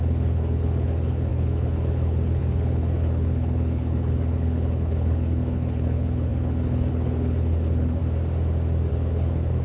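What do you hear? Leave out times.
Piston aircraft engine and propeller droning steadily, heard from inside the cockpit in flight: a loud, deep hum that holds one pitch throughout.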